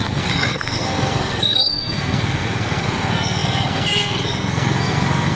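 Motorcycle engine running steadily under the rider, with a constant rush of road noise from riding on the rain-wet street.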